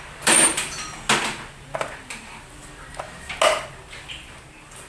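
Metal wire beaters of a Scarlett hand mixer clinking against each other and clicking on the mixer's plastic body as they are fitted: three sharp clicks, the first about half a second in and loudest with a brief metallic ring, plus a few faint ticks.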